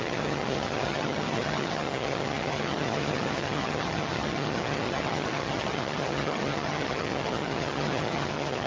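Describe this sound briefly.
Shallow rocky stream rushing over boulders and small rapids: a steady, unbroken rush of water.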